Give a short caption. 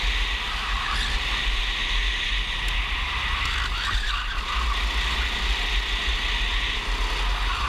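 Racing kart engine running hard under the driver's seat, heard from the onboard camera, with a heavy, steady low rumble underneath.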